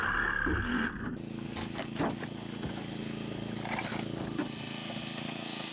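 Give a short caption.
Small gasoline engine of a hydraulic rescue-tool power unit running steadily, with a few sharp metal clanks.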